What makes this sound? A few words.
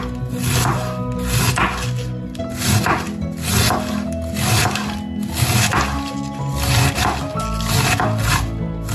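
knife chopping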